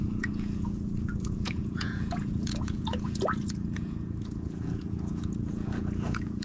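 Scattered small clicks and taps of fish and hooks being handled as fish are worked off a multi-hook handline, over a steady low hum. A brief rising squeak comes just before three and a half seconds in.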